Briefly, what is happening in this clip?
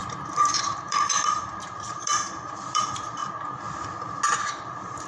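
Metal spoon clinking and scraping against a ceramic plate while scooping up rice and fried egg.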